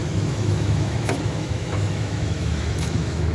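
Steady low rumble of an idling engine, with a few short sharp clicks.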